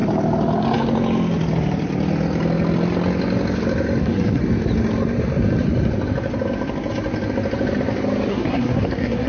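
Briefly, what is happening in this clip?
Motor engines hum steadily.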